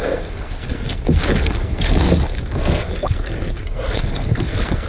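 A hooked smallmouth bass splashing and thrashing at the surface beside a kayak, with scattered knocks and wind rumbling on the microphone.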